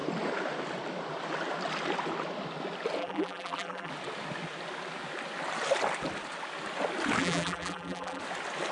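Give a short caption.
Shallow creek running over rocks in a riffle: a steady rush of water.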